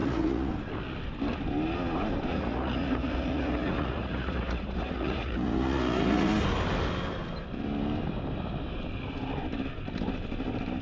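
Dirt bike engine revving up and down as the bike is ridden along a tight single-track trail, its pitch climbing and falling again and again, with a sharp climb about two-thirds of the way through, over a steady rushing noise.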